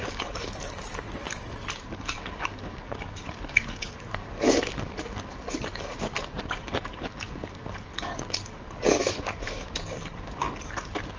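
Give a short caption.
Close-miked eating: a person chewing and biting mouthfuls of braised pork and rice, a steady run of wet mouth clicks with a few louder bites now and then.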